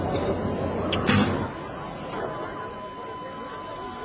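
Recurve bow shot: the bowstring snaps once, sharply, as the arrow is loosed just over a second in, with a faint click just before the release.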